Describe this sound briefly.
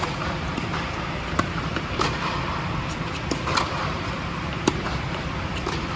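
Tennis rally.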